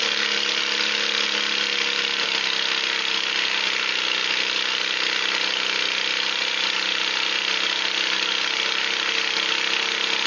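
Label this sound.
tractor engine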